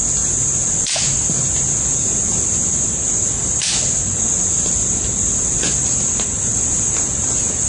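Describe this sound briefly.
A steady high-pitched chorus of insects, with scattered sharp clicks and knocks now and then over it.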